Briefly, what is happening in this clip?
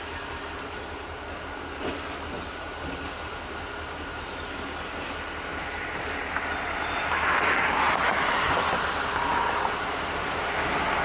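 EMD SD40-2 diesel-electric locomotive approaching with a freight train.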